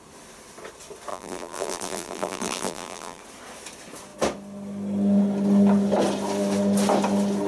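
Beko WM6103 washing machine in its wash phase: a soft irregular patter from the drum, a sharp click about four seconds in, then the drum motor starts turning with a steady hum while the wet load splashes and thuds in the drum.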